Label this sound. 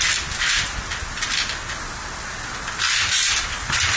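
trampoline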